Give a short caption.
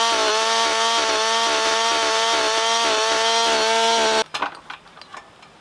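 A few knocks as a board is handled.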